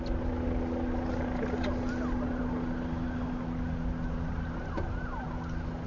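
A boat engine running at a steady idle, a constant low hum, with a few faint short chirping glides in the middle.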